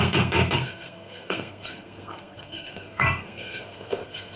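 A cup knocking and scraping against the rim of a steel mixing bowl as wheat flour is tipped out of it: a quick run of taps in the first second, then one sharper knock about three seconds in.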